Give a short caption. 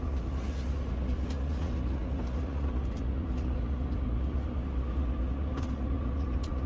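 Steady low hum of a tour coach's diesel engine and running gear, heard from inside the passenger cabin, with a steady tone over it and a few faint clicks and rattles.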